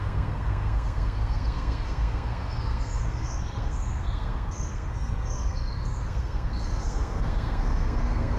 all the mornings of the ... - may 10 2013 fri
Maribor, Slovenia, 10 May, ~07:00